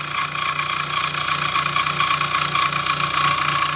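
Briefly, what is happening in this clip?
Electric scroll saw running steadily, its thin reciprocating blade cutting through a wooden board, with an even hum and a fast, regular chatter.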